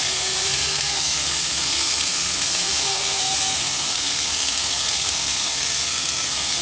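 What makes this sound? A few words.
sizzling meat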